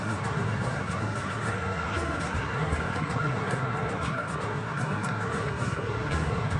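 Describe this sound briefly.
A small vehicle's engine running steadily while riding across the ice, with a constant low hum and many short rattling clicks.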